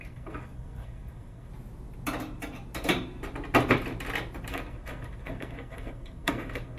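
3/8-inch nut driver tightening an acorn nut: faint runs of quick, light metallic clicks and rattles, thickest about one and a half to four seconds in, with another short run near the end.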